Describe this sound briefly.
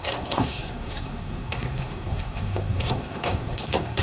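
Steel transmission gears and shaft of a 1942 Harley-Davidson WLA 45 clicking and clinking against each other as they are handled and fitted together.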